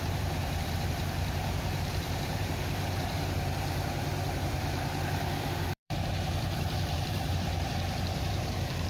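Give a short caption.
Engine of a sand-dredging pump running steadily with a fast pulsing hum, under the hiss of high-pressure water jets spraying into wet sand.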